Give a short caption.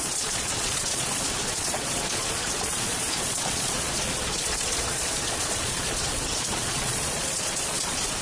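Steady rainfall: a constant hiss dotted with many sharp, separate raindrop hits.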